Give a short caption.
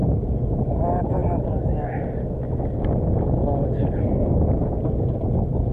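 Steady low rumble with a constant hum from a boat on open water, with wind on the microphone.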